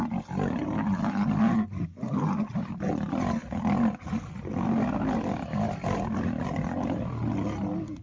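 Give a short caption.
A lion and a tiger roaring over and over as they fight, with hardly a pause.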